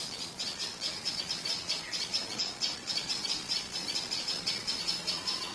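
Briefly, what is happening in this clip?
Birds chirping: a steady, high-pitched, rapid chirping that carries on without a break, with a few faint clicks now and then.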